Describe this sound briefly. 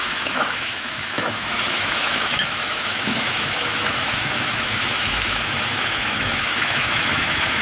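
Jackfruit and spice masala sizzling in a hot pan, with a few light clicks of a spoon against the pan as it is stirred.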